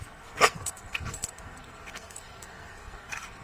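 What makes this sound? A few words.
dog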